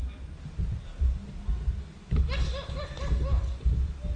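Irregular dull thuds of boxers' footwork on the ring canvas, picked up close to the ring floor. About halfway through comes a brief run of laughter.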